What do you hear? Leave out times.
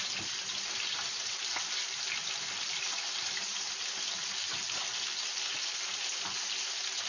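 Pieces of fish frying in hot oil in a pan.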